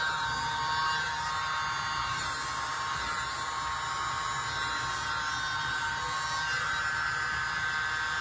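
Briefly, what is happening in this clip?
Tiny handheld electric mini leaf blower running with a steady high whine, blowing wet acrylic paint out into petals.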